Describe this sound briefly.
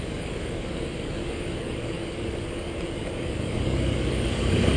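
Wind rushing over the microphone of a bike-mounted camera, mixed with road noise from a bicycle ride in city traffic.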